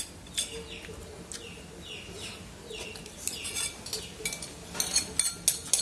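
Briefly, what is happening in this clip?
Wooden chopsticks clicking and scraping against a ceramic rice bowl as rice is shovelled in and eaten, in several short loud bursts, with small birds chirping repeatedly in the background.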